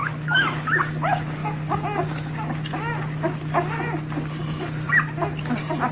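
Two-week-old puppies squeaking and whimpering while nursing, with many short rising-and-falling squeals overlapping one another, over a steady low hum.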